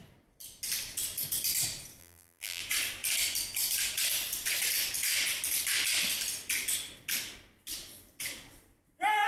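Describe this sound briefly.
Exhibition drill team performing: rapid runs of sharp slaps, claps and stomps in tight rhythm, with brief pauses and a few heavier thuds.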